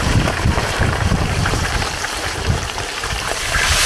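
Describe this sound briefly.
Hot sunflower oil sizzling hard as two nearly frozen whole chickens deep-fry in a large wok.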